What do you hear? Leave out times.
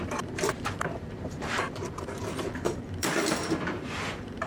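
Steel C-clamps being handled and screwed tight: a long run of sharp metal clicks, clacks and knocks.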